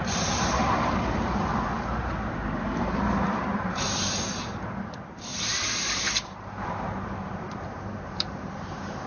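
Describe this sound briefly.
Bosch cordless drill driver running with a socket on a car wheel bolt, driving the bolt tight in a hard-joint torque test. Several short loud bursts of noise break in.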